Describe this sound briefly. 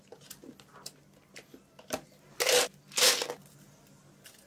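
Light clicks and knocks of utensils against plastic cups.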